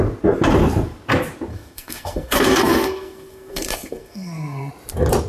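Metal hooks on the back of a flat-screen TV knocking and scraping against a tilting wall-mount plate as the set is lifted and worked onto the mount, in a run of short clunks and scrapes, the longest about two and a half seconds in. A short low falling hum comes about four and a half seconds in.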